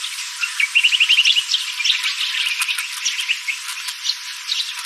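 Several small birds chirping and calling faintly, many short overlapping notes, with a quick run of about ten evenly repeated notes about half a second in.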